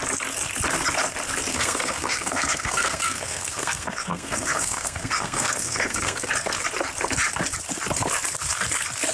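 Mountain bike riding over a dirt trail covered in dry leaves: the knobby tyres crackle through the leaves and the bike rattles over the bumps, a dense run of small crackles and knocks.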